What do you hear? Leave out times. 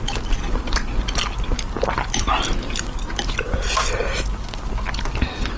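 Close-miked eating of luosifen rice-noodle soup: wet chewing, crunchy bites and mouth smacks throughout.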